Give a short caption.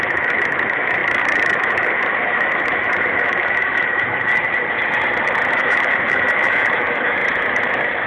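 Helicopter hovering low overhead.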